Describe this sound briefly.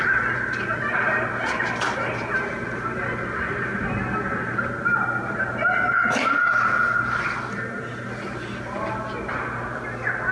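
Echoing ice-rink session: distant voices calling out, with scattered sharp clacks of hockey sticks and pucks.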